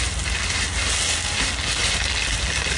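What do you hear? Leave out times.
Clothes rustling as a blouse is handled and pulled on, with a few light knocks over a low steady hum.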